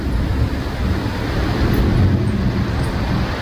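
Heavy rain pouring steadily, a dense rushing noise with a strong deep rumble underneath.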